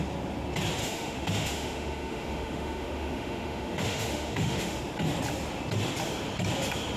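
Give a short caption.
Automatic can seamer and factory machinery running with a steady hum. A few sharp metallic clunks come early on.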